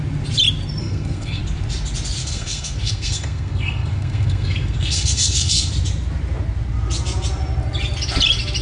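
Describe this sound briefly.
Budgerigars chirping in a few short, high calls over a steady low rumble.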